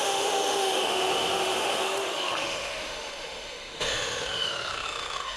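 Corded circular saw finishing a rip through a cedar board, the motor whining steadily under the cutting noise. About two and a half seconds in the trigger is released and the blade spins down with a slowly falling whine, and a single knock sounds about four seconds in.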